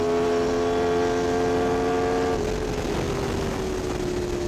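Sport motorcycle engine running at steady high revs at highway speed. A little over halfway through, its pitch steps down and then keeps sinking slowly.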